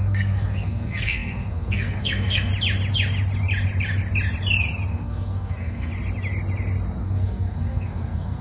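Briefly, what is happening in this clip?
Small birds chirping on and off.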